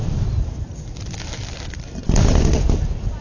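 Aerial fireworks shells bursting: a bang at the start fades into a low rumble, then about two seconds in comes a rapid cluster of sharp cracks, with rumble trailing off after.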